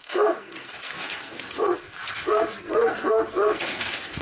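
A dog barking: two single barks, then a quick run of about five barks in the second half.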